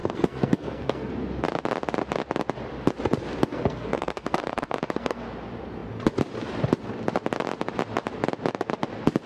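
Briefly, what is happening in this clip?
Fireworks display: a fast, dense run of shell bursts and sharp reports.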